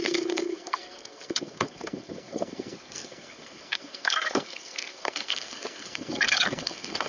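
Crinkling of a plastic bread bag, with a series of sharp clicks and knocks as glass jars and their lids are handled on a table.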